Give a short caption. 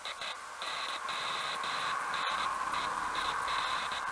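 Traffic passing a parked car, heard as a steady hiss through a dashcam microphone.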